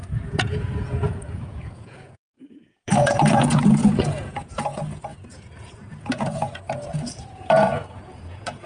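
Plastic bottles and bamboo sticks being set down into a steel bowl, clattering and clinking against the metal, with a sharper knock about seven and a half seconds in. The sound cuts out briefly about two and a half seconds in.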